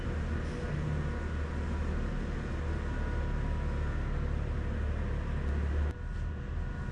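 Truck's diesel engine running, heard from inside the cab: a steady low rumble as the truck moves slowly. About five and a half seconds in there is a sharp click and the rumble briefly drops.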